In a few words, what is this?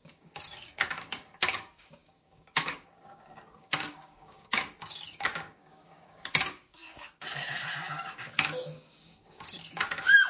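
ball-run toy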